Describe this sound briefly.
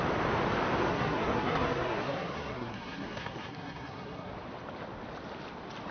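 Shallow surf washing up the sand, with wind on the microphone.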